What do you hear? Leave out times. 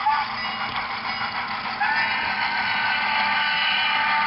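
Model steam train running on a layout.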